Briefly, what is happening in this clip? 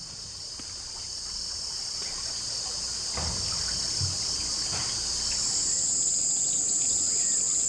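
Night insect chorus in a wetland.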